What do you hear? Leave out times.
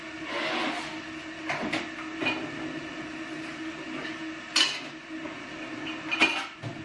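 A few sharp clinks and knocks of pots and utensils being handled.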